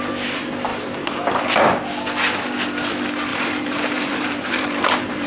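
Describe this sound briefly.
Cardboard box and plastic wrapping of a new panel air filter being handled and opened: irregular crinkling and rustling.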